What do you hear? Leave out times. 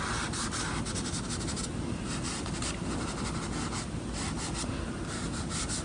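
Fingertips rubbing soft chalk pastel into toned paper to blend it: a faint rubbing that comes in strokes and swells louder now and then.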